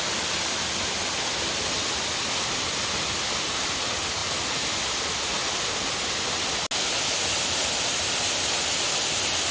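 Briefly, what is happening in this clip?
Tall waterfall pouring free over a rock bluff into a plunge pool: a steady rush of falling water.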